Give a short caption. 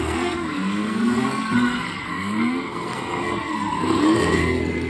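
Ford Mustang GT V8 and Infiniti G35 sedan doing donuts: engines revving up and down over and over, with tyres squealing and skidding across the pavement.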